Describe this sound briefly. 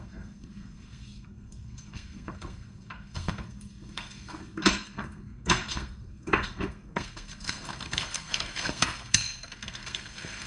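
Steel lug nuts clinking and rattling against each other as they are handled, an irregular run of sharp metallic clicks.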